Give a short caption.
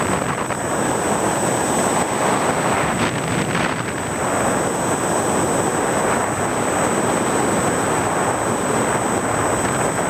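Steady rush of wind and motor-and-propeller noise picked up by the onboard camera microphone of a high-flying FPV model aircraft, with a constant high whine over it.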